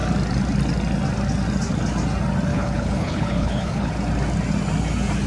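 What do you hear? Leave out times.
Steady low drone of a heavy engine running.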